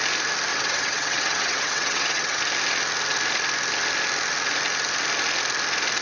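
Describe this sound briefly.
Steady mechanical whir of a film projector running silent 8mm home-movie film, with a constant high whine and a faint regular pulse.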